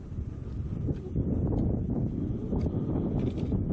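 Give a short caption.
Wind buffeting the microphone, a loud, steady low rumble, with occasional short clicks over it.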